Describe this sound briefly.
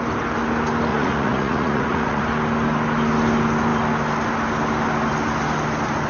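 Engine running steadily: a low drone holding a few steady pitches.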